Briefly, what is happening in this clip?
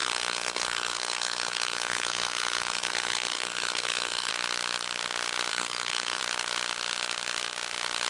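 Electric motor and propeller of a small FPV model plane running steadily in flight: a constant whine with several steady tones over hiss.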